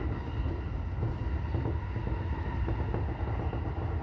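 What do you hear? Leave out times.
Sotetsu electric commuter train running at speed, heard from inside the leading car: a steady low rumble of wheels and motors on the track, with a few sharp clicks from the rails.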